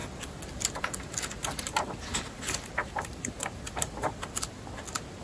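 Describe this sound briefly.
Pages of a hardcover book flicking one after another off the thumb as it is riffled through: a run of faint, irregular paper ticks.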